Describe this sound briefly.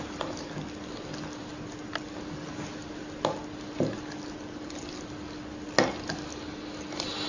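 Metal spoon stirring oats and yogurt in a glass jar, knocking against the glass in irregular clinks between quieter stirring.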